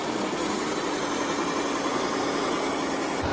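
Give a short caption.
Steady, even rumbling noise of a large exhibition hall with radio-controlled model trucks running.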